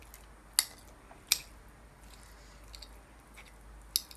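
A metal utensil cutting soft wet dog food in a ceramic dish, with a few sharp clicks where it strikes the dish, about half a second in, again soon after, and near the end.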